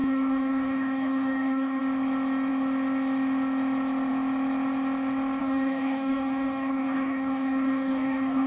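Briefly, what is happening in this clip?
Electric motor and pusher propeller of a Bixler foam RC plane running at steady cruise throttle, a steady whine.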